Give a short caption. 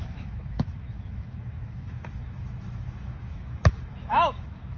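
A volleyball making four sharp, separate smacks.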